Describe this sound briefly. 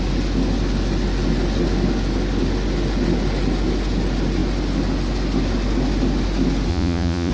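A tractor-driven multicrop thresher running steadily while threshing chickpeas. The tractor's diesel engine drones under a continuous rushing hiss from the machine, with no let-up or change.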